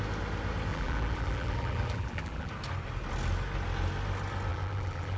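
Tri-axle dump truck's diesel engine running under way, a steady low drone heard from inside the cab, easing off briefly about halfway through.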